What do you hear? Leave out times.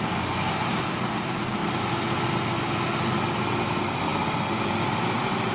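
Krone Big X 770 self-propelled forage harvester chopping silage maize, with a tractor pulling the trailer alongside: a steady machine drone with a wavering hum, growing slightly louder as the machines draw nearer.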